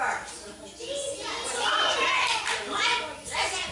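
Children's voices chattering indistinctly in a hall, with one voice louder about two seconds in.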